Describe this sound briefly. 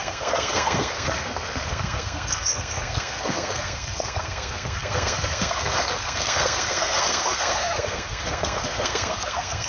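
Water splashing and churning, with irregular sharp splashes, as two people thrash and grab with their hands in waist-deep water.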